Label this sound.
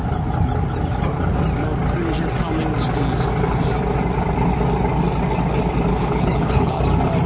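boat engine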